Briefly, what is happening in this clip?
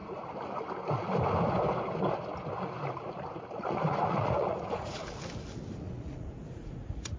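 Lake water lapping and sloshing against the shore in uneven surges.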